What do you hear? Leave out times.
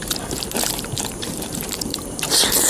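Two people eating crab curry and rice with their hands: chewing and biting, with fingers scraping steel plates. Many small clicks, and a few louder short bursts spread through it.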